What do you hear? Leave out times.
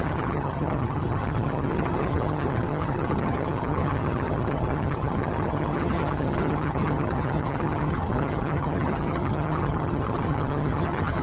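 Indian Railways passenger coach running at speed, with a steady rumble of wheels on the track and heavy wind buffeting the microphone at the open window.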